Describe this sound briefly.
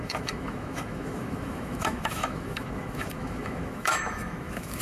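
Small metallic clicks and taps of a screwdriver tip working the return spring onto the throttle linkage of a Mercedes V8 throttle body. A few light clicks come first.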